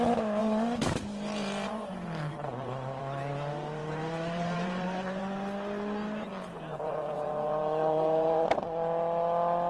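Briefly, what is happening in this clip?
Rally car engine at full throttle as the car passes and pulls away, its pitch climbing through the gears with a drop at each shift.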